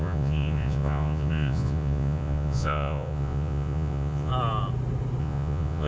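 Steady low drone of a Ford 6.0 Powerstroke V8 turbodiesel and its road noise heard from inside the cab, the engine under load climbing a hill at highway speed. A few short spoken fragments come through over it.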